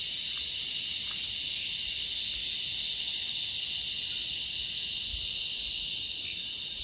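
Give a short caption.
Dense insect chorus: a steady, high-pitched drone of many insects at several layered pitches, holding without a break.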